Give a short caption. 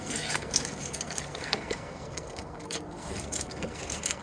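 Footsteps on steps and the rustle of carried blankets and bags, with scattered small clicks and clinks, some of them like jangling keys.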